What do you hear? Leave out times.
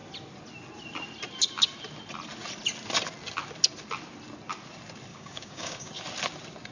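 Dry leaf litter rustling and crackling under macaques moving and handling twigs, with many scattered sharp clicks.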